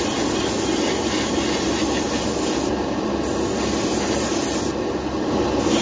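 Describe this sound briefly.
Hobby spray booth extractor fan running steadily, with the hiss of paint being sprayed onto a small plastic model part.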